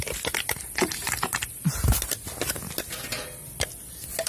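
Light, irregular metallic clicks and scrapes as wet cat food is put into a wire-mesh cat trap with a small trowel.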